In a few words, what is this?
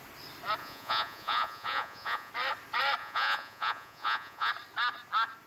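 duck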